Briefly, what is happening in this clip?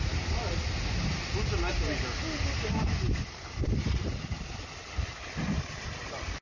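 Steady hiss of a fire hose stream spraying water onto the smouldering debris of a knocked-down shed fire.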